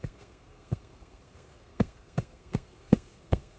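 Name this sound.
hand slaps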